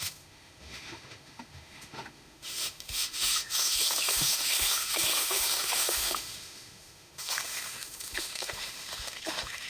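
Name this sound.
water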